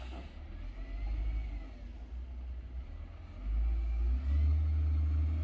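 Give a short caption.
Heavy diesel machinery running and revving, heavy dump truck and wheel loader engines, with a deep uneven rumble throughout.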